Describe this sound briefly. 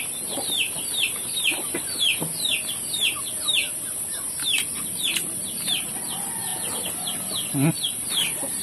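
Chickens calling.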